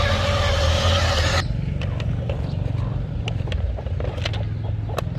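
RC dump truck's electric drive motor and gears whirring steadily as it drives, cutting off abruptly about one and a half seconds in. A quieter low hum with scattered light clicks follows.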